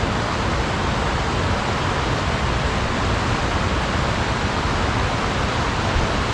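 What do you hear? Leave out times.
Steady rush of flowing water from a stream, an even hiss with no breaks.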